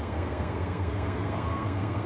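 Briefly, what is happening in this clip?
Running noise inside a Hankyu 1300 series commuter car in a tunnel: a heavy low rumble from the wheels and running gear, with the faint whine of the Toyo Denki IGBT-VVVF traction equipment rising slowly in pitch. The whole sound grows louder as the train picks up speed.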